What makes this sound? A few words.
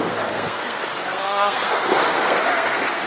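ocean waves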